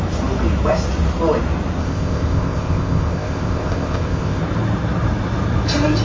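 Busy high-street ambience: a steady low rumble of traffic and wind, with faint voices of passers-by about a second in.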